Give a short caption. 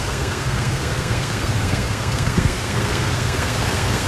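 Steady rain falling on leaves, an even hiss with a constant low rumble underneath.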